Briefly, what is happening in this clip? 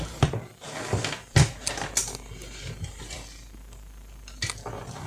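Canon iR2016/iR2018 copier fuser unit being handled and its parts fitted by hand: a string of clicks and knocks with rustling between them.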